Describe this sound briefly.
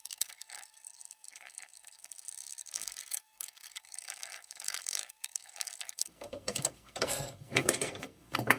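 Benchtop drill press drilling a hole in an aluminium part.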